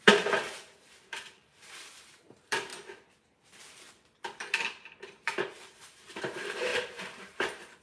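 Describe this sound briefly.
Irregular clatter and sharp knocks of hard objects being handled and set down, with short scraping rustles between them.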